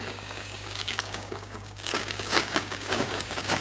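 Plastic packaging wrap being peeled off and crinkled by hand, an irregular run of crackles that is loudest about halfway through.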